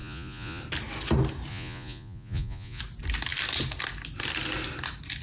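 Foil wrappers of Pokémon Crown Zenith booster packs crinkling as they are handled, with one sharp click about one and a half seconds in. From about halfway through the crinkling turns denser and louder as one pack is gripped at its crimped top to be torn open.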